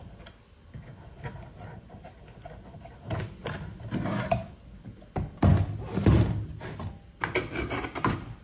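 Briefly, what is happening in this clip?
Handling noise from an acrylic power-supply case and the metal casing of a switching power supply being worked apart: light rubbing and clicking, with a few sharp knocks.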